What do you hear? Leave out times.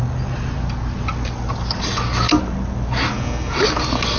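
Small metal parts of a Honda GCV190 engine's exposed valve train clicking and rubbing as a hand handles the rocker arms.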